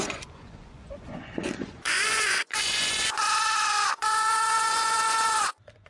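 Cordless impact driver hammering on a 13 mm seat-mounting bolt in four bursts, the first rising then falling in pitch. The bolts are on tight.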